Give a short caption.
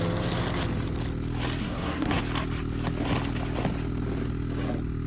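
A small engine running steadily.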